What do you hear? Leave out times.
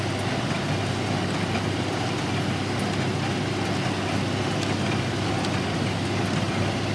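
Farmall 806 tractor running steadily in the field, pulling and driving an IH 47 square baler that is picking up and baling hay.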